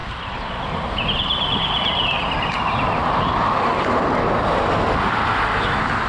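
Wind rushing over the microphone and road noise during a bicycle ride, building to its loudest about halfway through and then easing.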